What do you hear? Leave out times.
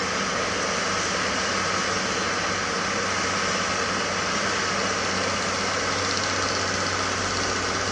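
Diesel engine of a dump truck running steadily.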